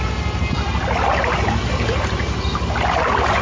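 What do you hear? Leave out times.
Shallow ditch water sloshing and trickling around feet wading through it, over a steady low rumble.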